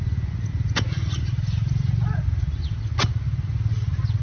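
Shovel striking the earth twice, two sharp knocks about two seconds apart, over a steady low rumble.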